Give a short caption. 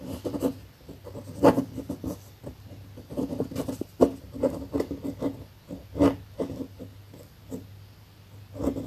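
Pen writing by hand on a sheet of paper.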